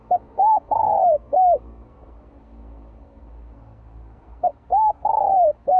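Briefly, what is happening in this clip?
Spotted dove cooing.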